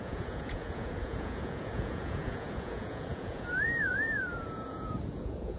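Steady surf and wind buffeting the microphone on a beach. About three seconds in, a short clear whistle wavers up and down twice, then slides lower and fades.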